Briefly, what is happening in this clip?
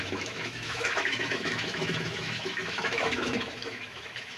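Water pouring from a hose into the plastic wash tub of a VON 10 kg twin-tub washing machine, filling it.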